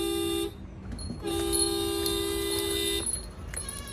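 Car horn honked twice: a short blast ending under a second in, then a longer one of nearly two seconds, each a steady two-note tone. It is the signal the cows know as his arrival.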